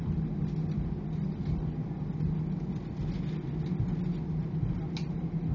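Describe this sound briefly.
Airbus A319 jet engines at low power while taxiing, heard from inside the cabin as a steady hum with a strong low drone.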